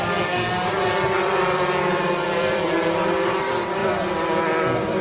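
Junior crosskarts racing, several engines running hard at once, their engine notes overlapping and shifting in pitch as the karts change speed.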